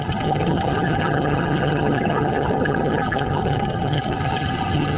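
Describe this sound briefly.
Scuba diver breathing through a regulator underwater.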